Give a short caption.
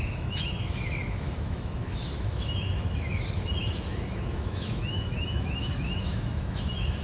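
Steady rush of a shallow woodland creek flowing over a riffle, with birds calling on top.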